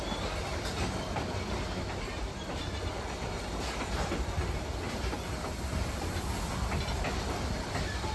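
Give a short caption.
Passenger coach of a moving excursion train, heard from aboard: a steady rumble of steel wheels on the track, with scattered clicks from the rail joints.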